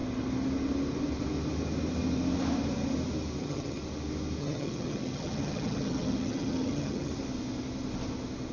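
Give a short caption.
Mercedes-Benz Citaro bus's OM 457 hLA straight-six diesel running with the bus standing still.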